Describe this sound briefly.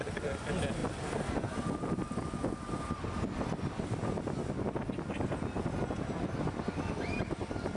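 Steady ride and ambient noise inside a moving Wonder Wheel swinging car.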